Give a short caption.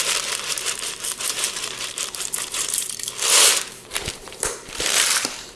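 Crinkling and rustling of a plastic jar of black peppercorns being handled and tipped, with peppercorns scooped into a small stainless steel saucepan.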